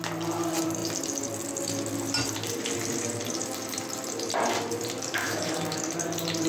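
Ghee melting and sizzling in a hot aluminium kadai, with a steel spoon tapping and scraping against the pan a few times.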